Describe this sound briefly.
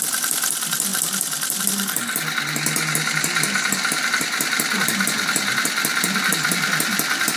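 Bob Shores-designed 'Little Angel' model hit-and-miss engine, half-inch bore, running steadily as a fast, even run of firing strokes. Its governor is not connected, so it fires continuously with no hit-and-miss cycling.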